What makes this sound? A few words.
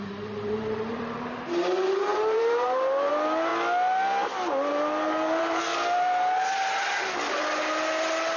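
car engine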